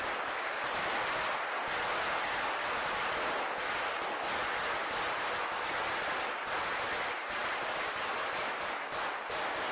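A long string of firecrackers going off in a dense, continuous rapid crackle, loud and steady, breaking up just after it ends.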